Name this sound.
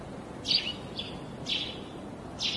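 filling machine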